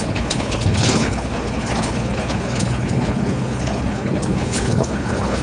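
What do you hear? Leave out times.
A vehicle's engine running at a steady low hum while it drives over rough ground.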